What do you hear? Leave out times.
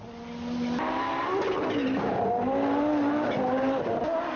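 Audi Quattro S1 Group B rally car's turbocharged five-cylinder engine at full racing revs, its pitch climbing and dropping again and again with throttle and gear changes.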